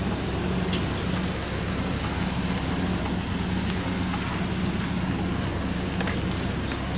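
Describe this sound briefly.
Kubota DC-108X combine harvester running steadily as it cuts rice, a constant engine hum, with rain hissing over it and a few faint ticks.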